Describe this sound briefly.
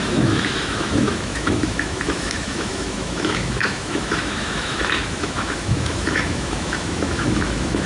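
A man biting into and chewing a sandwich in a soft bread roll: wet mouth sounds with scattered clicks and crackles.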